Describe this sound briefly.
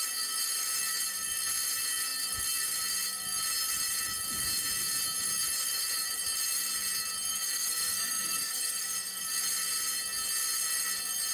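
Level-crossing warning bell ringing continuously while the crossing is switched on for two trains.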